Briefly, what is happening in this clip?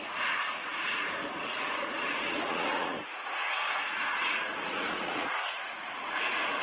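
Harrier jump jet hovering on its Rolls-Royce Pegasus vectored-thrust turbofan: a loud, continuous jet roar. The deep part of the roar briefly drops away several times as the jet turns.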